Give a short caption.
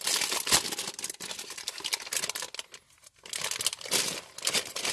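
Plastic film candy bag crinkling and tearing as it is pulled open by hand.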